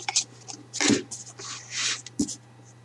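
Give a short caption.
Panini Titanium hockey trading cards handled by hand: light taps and scrapes of the cards sliding against one another.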